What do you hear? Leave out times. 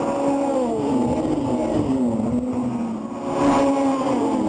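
A pack of BTCC touring cars racing past, several engines at once revving up and dropping in pitch through the gears as they go through the corner.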